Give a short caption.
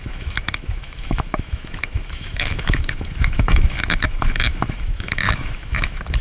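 Mountain bike ridden fast down a rough forest dirt trail: a constant rattle of quick clicks and knocks from the bike jolting over the ground, over a low rumble from the tyres and wind.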